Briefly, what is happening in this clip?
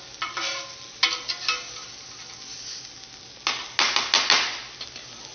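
A slotted metal spatula scrapes across the ridges of a hot electric grill plate in several strokes, over a faint sizzle.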